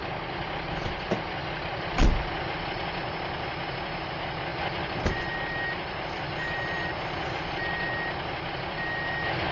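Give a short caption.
Truck engine running steadily.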